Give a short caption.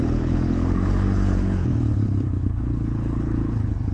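Dirt bike engine running at riding speed, its revs rising and falling with the throttle, with occasional knocks and rattles.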